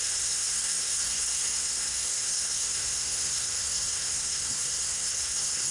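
Air hissing steadily out of a car tire's valve stem as the valve core is held open, deflating the tire to trigger the tire-pressure-monitor sensor relearn.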